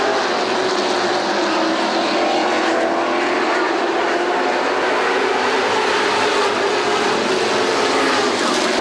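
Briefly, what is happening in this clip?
Several race trucks' engines running together around the oval, their overlapping pitches slowly rising and falling as they go through the turns and straights.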